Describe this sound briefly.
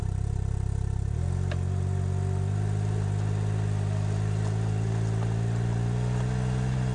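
Can-Am Ryker 900's three-cylinder engine heard through a microphone mounted on its exhaust, running steadily at low revs as the bike rolls slowly.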